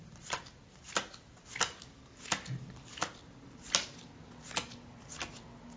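Playing cards dealt one at a time from the pack onto a pile, each card landing with a short light snap, about ten in a steady rhythm of roughly one every two-thirds of a second.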